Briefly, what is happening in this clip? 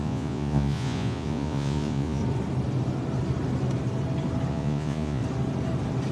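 Steady low machine hum of a supermarket's refrigerated produce display.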